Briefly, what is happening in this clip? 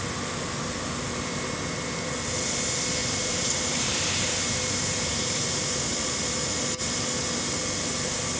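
Steady machine hum with several held tones running under the work.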